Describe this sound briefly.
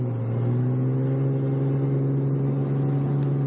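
Car engine and road noise heard from inside the cabin at cruising speed: a steady drone that holds its pitch.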